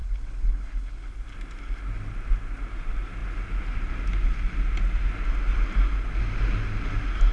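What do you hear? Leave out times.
Wind rumbling on a helmet camera's microphone as a bicycle rides a dirt forest trail, with the rattle and crunch of the bike over rough, leaf-covered ground.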